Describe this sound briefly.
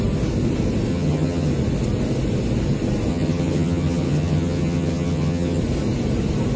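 Steady low rumble inside a jet airliner's cabin in flight above the clouds: engine and airflow noise with no changes.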